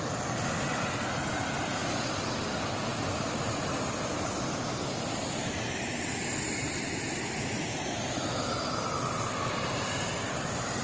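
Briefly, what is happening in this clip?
Steady rushing roar of a waterfall pouring into a rock pool, an even noise that holds at one level throughout.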